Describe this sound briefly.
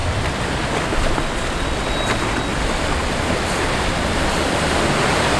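Steady rush of churning, choppy canal water, with wind buffeting the microphone and a low rumble underneath.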